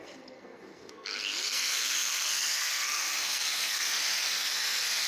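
Metabo KFM 15-10 F edge milling machine for metal switched on about a second in: its electric motor spins up with a quick rising whine, then runs steadily at full speed with a loud, high-pitched whirr.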